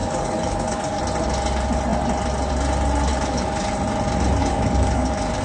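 Refrigeration vacuum pump running steadily with a constant hum, pulling a vacuum on a refrigerator's sealed system before refrigerant charging.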